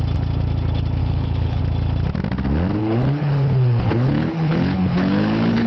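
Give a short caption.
Fiat Bravo 1.6 16v four-cylinder petrol engine heard through a twin-tip sports exhaust, idling steadily.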